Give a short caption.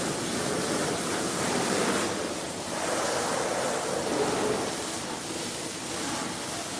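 Pressure washer spraying water onto a semi truck.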